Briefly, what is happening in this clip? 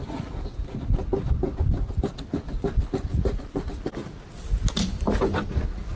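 Hand tin snips cutting a thin painted metal sheet: a run of short, irregular crunching snips.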